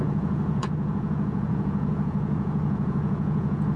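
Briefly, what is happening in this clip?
Semi-truck's diesel engine running steadily, heard from inside the cab.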